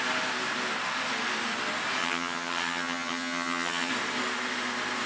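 John Deere self-propelled forage harvester chopping grass silage, its engine running steadily under load with the rushing whirr of the cutterhead and blower, a tractor pulling the silage wagon alongside. The sound is steady and even in pitch.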